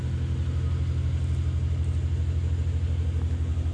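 Nissan GT-R R35's twin-turbo 3.8-litre V6 idling through an Armytrix titanium valvetronic straight-pipe exhaust: a steady, low, evenly pulsing rumble.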